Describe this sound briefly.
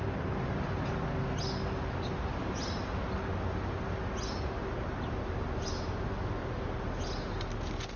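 Songbirds chirping.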